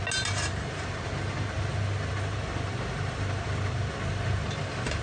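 Steady low hum of a running kitchen appliance while oil heats in a pan, with one sharp click about a third of a second in and a fainter one near the end.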